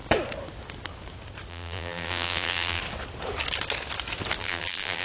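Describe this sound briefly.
Small twig fire crackling, with irregular sharp cracks and rustling as dry sticks are handled and fed to it.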